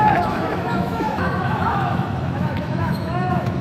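A basketball bouncing on a hardwood court during live play, heard faintly, with faint voices of players and bench behind it.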